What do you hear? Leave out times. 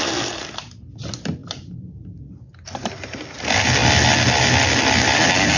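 Handheld power drill turning a 3D-printed filament winder, spooling PLA filament from one spool onto another.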